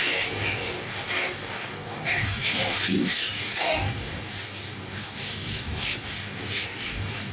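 Repeated rubbing strokes of a cloth scrubbing a metal shelf rack, fainter in the second half.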